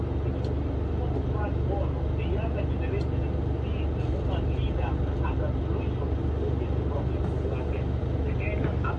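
Steady low background hum with faint, indistinct speech in it.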